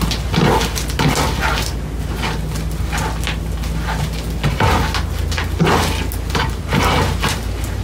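Homemade glitter slime being kneaded and stretched by hand, giving faint sticky clicks and squelches at irregular moments.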